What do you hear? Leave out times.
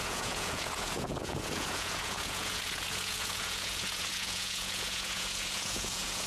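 Truck driving on a wet, muddy dirt road in the rain: a loud, steady hiss of rain and wet tyres over a low engine hum.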